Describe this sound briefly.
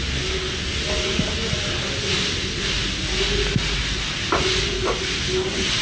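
Steady background hiss with a few light clicks and taps of plastic Play-Doh tools and molds being handled on a table.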